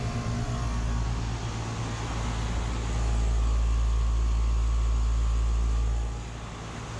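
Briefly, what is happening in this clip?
A 2014 Grand Aire central air conditioner's outdoor condenser unit running, its compressor and fan giving a steady hum.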